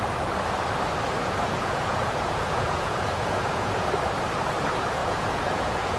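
Shallow, rocky stream running steadily over stones and pebbles, a constant rush of water with no breaks.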